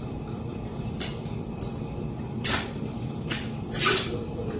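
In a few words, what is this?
eating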